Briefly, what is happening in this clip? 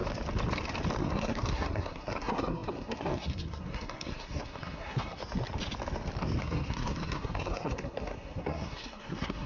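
Wind rushing over a GoPro Hero7's microphone as a YT Capra mountain bike descends a dirt and leaf-covered trail at speed. The tyres rumble over the ground, and the bike rattles and knocks over bumps.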